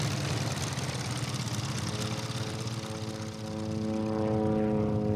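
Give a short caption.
VM R7-800 seven-cylinder 800 cc radial engine of a giant-scale RC Stearman PT-17 biplane running at power in aerobatic flight, its propeller drone swelling and fading as the aircraft passes.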